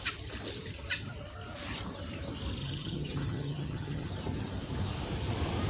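Birds calling faintly over a low rumble of wind and handling on the microphone, with a short splash right at the start as the magnet on its rope drops into the pond.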